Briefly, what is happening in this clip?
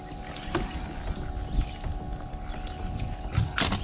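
Clicks and knocks of handling on a fishing kayak over a steady low rumble of water and wind, with a faint steady hum.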